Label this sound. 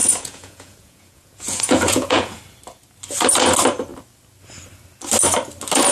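cat toy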